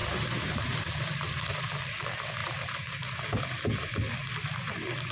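Tomato-garlic pizza sauce cooking in oil in a pan on low heat, a steady sizzle. A few light knocks come about three to four seconds in.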